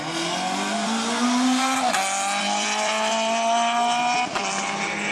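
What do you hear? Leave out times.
Rally car engine accelerating hard through the gears.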